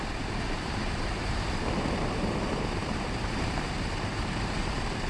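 Steady wind buffeting on the microphone of a KTM 390 Adventure motorcycle riding at road speed.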